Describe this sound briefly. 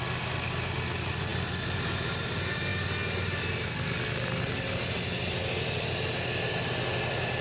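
Scag Turf Tiger zero-turn mower's 29-horsepower Kawasaki fuel-injected engine running steadily as the mower is driven and turned on grass, a sign that the machine runs and operates well.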